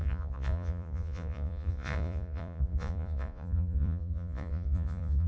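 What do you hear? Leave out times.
Irregular knocks and clatter of stones and a metal wheelbarrow on rocky ground, mixed with footsteps on gravel, over a low rumble.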